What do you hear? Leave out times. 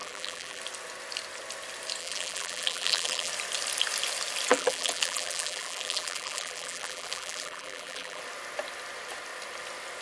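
Eggs frying in oil in a wok: a steady sizzle with popping crackles, over a faint steady whine.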